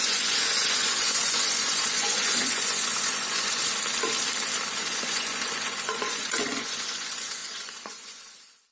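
Fried aubergine, pepper and tomato slices sizzling in a frying pan, a steady hiss with small clicks as tongs move the pieces. There is one sharp click about two-thirds of the way through, and the sizzle fades away near the end.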